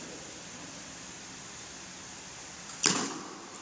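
A single sharp crack of a badminton racket striking a shuttlecock, about three seconds in, with a short echo dying away in the hall.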